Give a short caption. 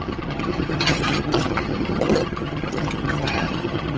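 Small boat's engine idling with a steady low throb. Over it, a lobster pot is hauled over the side and onto the deck, with several sharp knocks and rattles.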